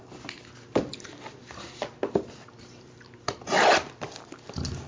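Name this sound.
plastic wrap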